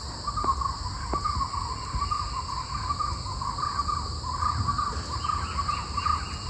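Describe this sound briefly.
Outdoor insect and bird ambience.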